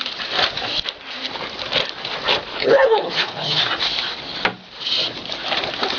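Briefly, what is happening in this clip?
Small dogs scuffling and rooting on dirt ground.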